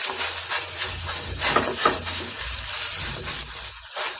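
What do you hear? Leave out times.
Malawi (Moroccan layered flatbread) dough sizzling in a little hot oil in a non-stick frying pan.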